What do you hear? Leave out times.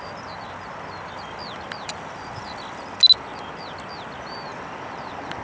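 Camcorder handling noise.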